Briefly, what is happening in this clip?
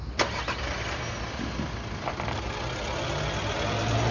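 Car engine running, heard from inside the cabin.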